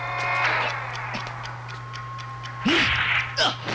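Soundtrack of an early-1970s Japanese action film: a held, chord-like tone in the first second, then a short noisy burst with a brief voice-like cry about three seconds in, over a steady low hum.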